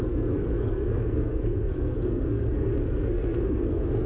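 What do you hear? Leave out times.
Steady wind rush and road rumble on a handlebar-mounted camera of a road bike ridden at speed.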